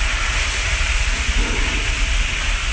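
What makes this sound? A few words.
frying fish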